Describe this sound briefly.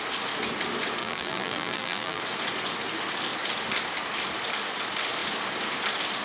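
Steady heavy rain falling on hard surfaces during a thunderstorm, with many close drop hits.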